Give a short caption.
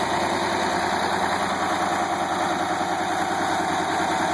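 Crown Supercoach Series 2 school bus's rear engine running as the bus pulls away.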